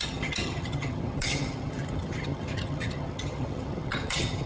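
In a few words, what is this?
ice-cream spades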